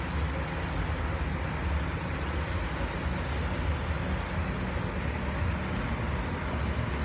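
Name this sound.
spray gun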